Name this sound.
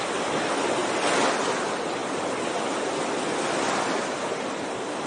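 waves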